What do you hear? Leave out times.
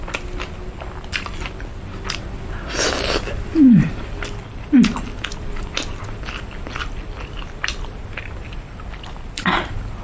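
Close-mouthed chewing and crunching of raw vegetables and rice eaten by hand.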